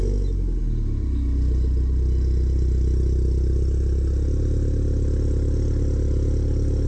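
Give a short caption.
R56 Mini Cooper S's 1.6-litre turbocharged four-cylinder starting up through a newly fitted catless downpipe.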